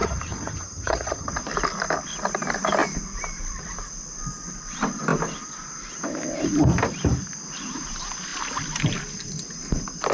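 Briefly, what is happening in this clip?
Steady high-pitched insect drone from the surrounding forest, with scattered small clicks and knocks over it.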